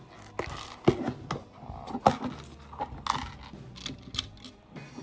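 Small plastic LEGO pieces clicking and clattering as a built model is handled, with a dozen or so sharp, irregular clicks.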